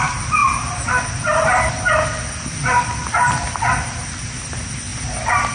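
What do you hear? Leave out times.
Beagles baying faintly in the distance on a rabbit chase: clusters of short, quick barks that come and go.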